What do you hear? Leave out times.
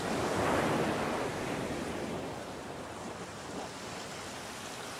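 Sea surf on a sandy beach.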